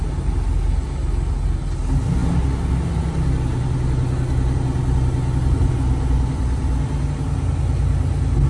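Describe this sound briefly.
Semi truck's diesel engine running as the truck creeps along at low speed, heard from inside the cab as a steady low hum.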